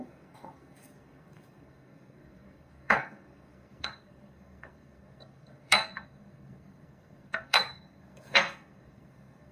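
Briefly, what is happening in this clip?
A metal spoon clinks against glass shot glasses and a steel bowl while thick cream is scooped and spooned in. The taps are sharp and scattered, some with a short ring.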